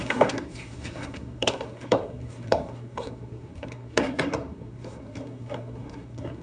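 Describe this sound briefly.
Hands working a rubber washer drain bellow onto the drain pump and fitting its metal tension clamp: scattered clicks, knocks and rubbing of rubber and plastic.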